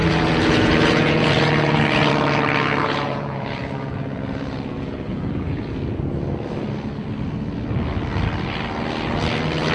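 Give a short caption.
De Havilland Tiger Moth biplane's inverted four-cylinder engine and propeller, flying aerobatics: the engine note rises and falls in pitch again and again as power and airspeed change through the manoeuvres.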